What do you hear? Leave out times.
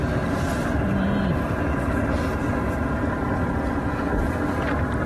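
Steady drone of a running engine, even and unchanging.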